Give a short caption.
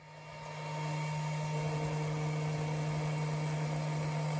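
AMMA Extrema Q10 CNC router's spindle running at a constant pitch while its bit engraves a plexiglass sheet, with a steady cutting hiss.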